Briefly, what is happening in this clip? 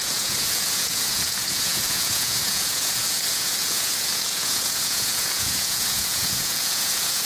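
Bacon strips sizzling on a preheated Weber 7542 cast iron griddle on a gas grill: a steady crackling hiss that starts as the first strip goes down and holds as more strips are laid on.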